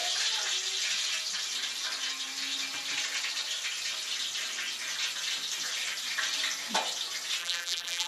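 Steady sizzling hiss of chopped onions sautéing in oil in a pan on the stove, with one brief sharp sound about six and a half seconds in.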